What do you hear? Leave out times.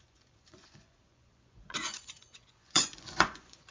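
Kitchen prep sounds in sequence. First, baking paper rustles as it is handled.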